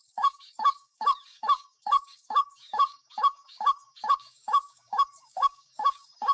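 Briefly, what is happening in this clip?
White-breasted waterhen calling.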